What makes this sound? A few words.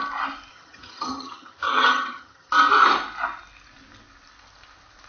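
frying pan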